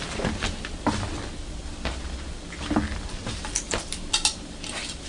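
A whole nappa leather hide being handled on a table, lifted, shaken out and folded: scattered soft rustles, rubs and light taps.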